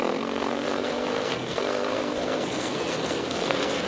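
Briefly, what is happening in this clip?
Enduro motorcycle engine heard from on board, its pitch rising and falling constantly as the rider works the throttle and gears, with frequent knocks and rattles from the bike over rough ground.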